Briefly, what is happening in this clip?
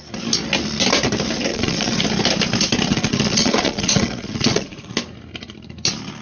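Two Beyblade X spinning tops, Dran Buster and Rhino Horn, whirring in a clear plastic stadium, with repeated sharp clacks as they hit each other and the stadium wall.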